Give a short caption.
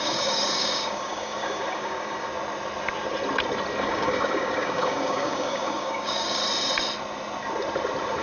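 Scuba diver breathing through a regulator underwater.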